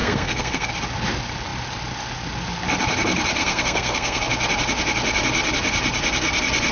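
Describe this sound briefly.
Grey coloured pencil shading on drawing-pad paper.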